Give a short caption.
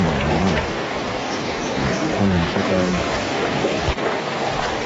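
River current rushing steadily, an even wash of flowing water.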